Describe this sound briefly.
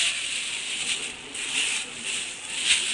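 Plastic bag of meat bones rustling as it is handled and set down on a kitchen scale, in uneven surges.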